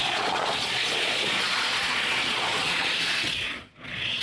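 Die-cast toy cars rolling down a plastic race track, a steady whirring hiss that drops out briefly near the end.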